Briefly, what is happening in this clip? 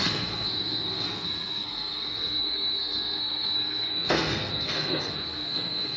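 Hydraulic blow molding machine running with a steady high-pitched whine over a machinery hum, slowly growing louder.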